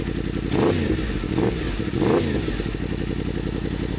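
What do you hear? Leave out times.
2017 Yamaha MT-10's crossplane inline-four running through an Akrapovic exhaust.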